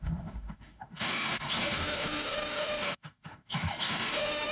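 Cordless drill/driver running in two bursts of about two seconds each, spinning up to a steady whine, driving the bolts that hold the heater parts in the case.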